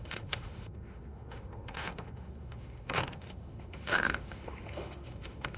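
Hands working around taped air-conditioner refrigerant pipes and their insulation: scattered small clicks and three short scraping rustles, about two, three and four seconds in, over a steady low background hum.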